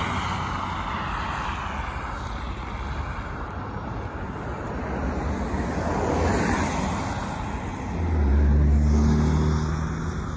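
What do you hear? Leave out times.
Road traffic passing close by: several vehicles go past in swells of tyre and engine noise.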